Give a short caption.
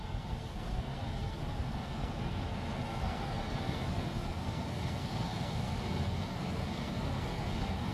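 Claas Lexion combine harvesters running steadily while cutting wheat, a constant engine drone with machine noise.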